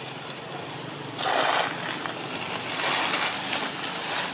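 Dry leaves rustling and scuffing in bursts as young macaques scamper over leaf litter, loudest about one and a half seconds in and again near the end.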